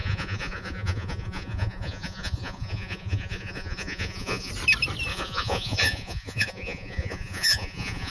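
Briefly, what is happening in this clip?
Belgian Malinois panting rapidly and evenly, a hot, tired dog cooling down in the shade.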